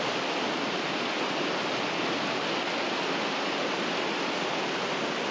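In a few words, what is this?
river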